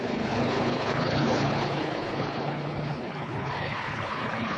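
A motor vehicle's engine running steadily, with a low, slowly wavering drone that grows a little louder near the end.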